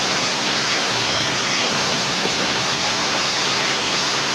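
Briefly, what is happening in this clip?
Stream water cascading over sloping rock and between boulders: a steady rushing hiss with no breaks.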